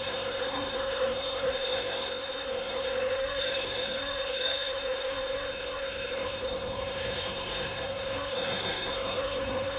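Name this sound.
vacuum cleaner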